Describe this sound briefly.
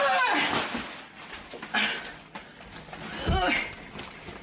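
Large plastic bags rustling and crinkling as they are carried, pushed into place and set down, with knocks among the crackling.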